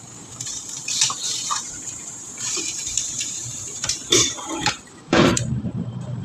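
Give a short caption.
Metal tongs clinking and scraping against a baking dish as roasting chicken pieces are turned over, in irregular sharp clicks.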